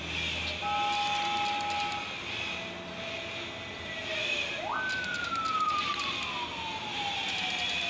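A siren rising sharply about five seconds in, then falling slowly in a long wail, with a brief held horn-like tone about a second in. Under it runs the steady high whine of an electric facial cleansing brush spinning against the skin.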